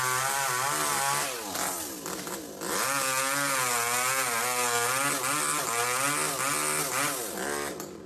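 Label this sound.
chainsaw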